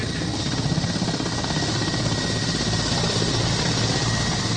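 Mil Mi-17 military helicopter hovering low and setting down close by: loud, steady rotor beat with a thin, constant turbine whine over it.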